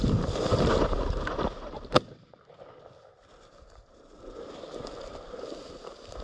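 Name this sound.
shotgun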